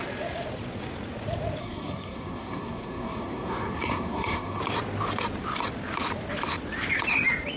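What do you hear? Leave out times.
Kitchen knife slicing green peppers and tomatoes on a wooden cutting board: runs of short taps.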